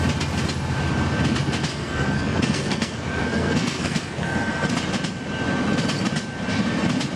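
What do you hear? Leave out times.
GO Transit diesel commuter train passing.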